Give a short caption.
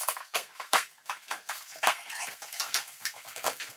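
A quick, irregular run of clicks, knocks and scraping hiss from hand work on ladders while fitting a wooden ceiling beam.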